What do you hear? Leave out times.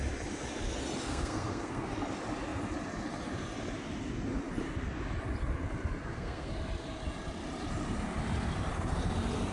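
Engine noise of an airplane passing overhead.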